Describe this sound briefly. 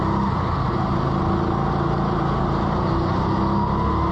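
Hire go-kart's small engine running hard on track, its pitch rising and falling continuously as it accelerates out of and lifts for corners, with brief high tyre squeals a few times on the slippery floor.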